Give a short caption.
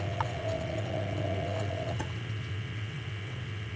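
Panasonic (Vestel-built) washing machine in its wash phase with a near-full load of linen: a steady hum from the recirculation system, under a higher whine as the drum turns the load, and scattered light clicks.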